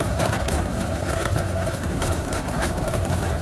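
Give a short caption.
City-centre street ambience: steady traffic and engine noise with a constant hum, dotted with many short clicks and knocks.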